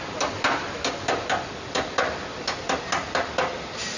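Hand hammer tapping on the edge of a bare aluminium Land Rover Defender body panel: about a dozen sharp, ringing metal taps in quick clusters of two or three, followed near the end by a brief soft hiss.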